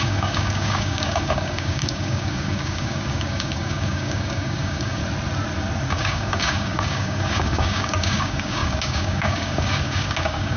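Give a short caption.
Peanuts, chana dal and dried red chillies sizzling in hot oil in a nonstick pan while being stirred with a spoon, with scattered sharp clicks and scrapes as they are moved about.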